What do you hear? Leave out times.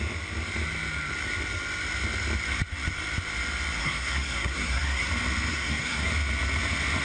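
Racing kart engine heard onboard at speed, its pitch repeatedly falling as the driver lifts for corners and rising again as he accelerates out.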